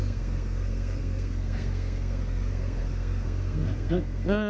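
Motorcycle engine idling steadily while the bike stands still. About half a second before the end there is a short, steady, pitched sound.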